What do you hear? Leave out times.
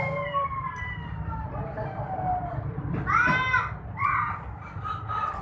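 Rooster crowing.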